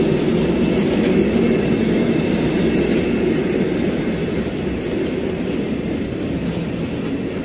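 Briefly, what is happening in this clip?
A BR232 diesel freight locomotive approaches.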